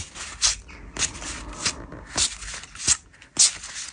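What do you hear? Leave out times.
Tarot cards being handled and leafed through: a string of short, irregular card flicks and soft slides.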